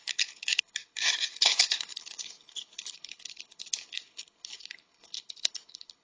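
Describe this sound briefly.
Soft red modelling dough being peeled out of a plastic mould: a sticky, crackly peeling that comes and goes in short runs.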